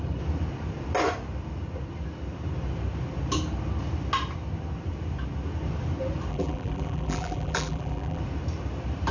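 Kitchenware clinking as soup is put into a ceramic pot: a stainless steel bowl and utensils knocking against the pot in about six short sharp clinks, the loudest about one and a half seconds in, over a steady low hum.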